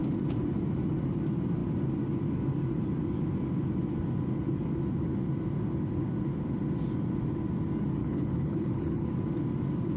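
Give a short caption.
Steady cabin noise of a Boeing 737 MAX 8 in flight: the deep rush of its CFM LEAP-1B engines and the airflow, with a faint steady whine on top.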